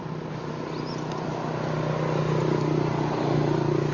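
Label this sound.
vehicle engine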